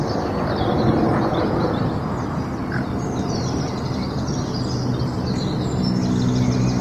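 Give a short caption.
Songbirds singing in a dawn chorus.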